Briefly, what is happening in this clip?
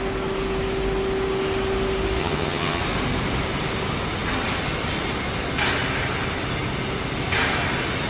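Q3210 tumble-belt shot blasting machine running.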